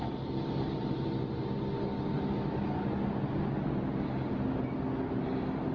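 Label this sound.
train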